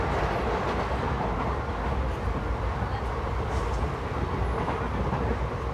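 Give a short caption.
ICF passenger coach running along the track: a steady rumble of wheels on rails, heard from inside the coach.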